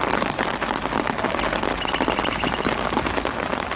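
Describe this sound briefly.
Steady rain falling, a dense patter of drops on the ground and leaves.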